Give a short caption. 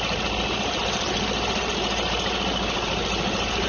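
Small outboard motor running steadily.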